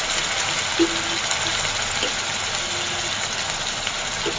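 Onion, ginger and garlic paste sizzling steadily in hot oil in a steel kadai, the raw masala being fried.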